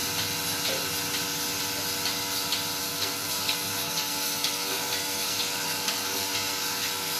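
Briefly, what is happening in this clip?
Portable milking machine running: its electric vacuum pump hums steadily while the pulsator ticks in a regular rhythm.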